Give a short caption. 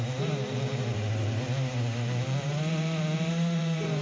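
Husqvarna chainsaw running at high revs as it cuts through a maple log, its engine pitch rising and falling under load.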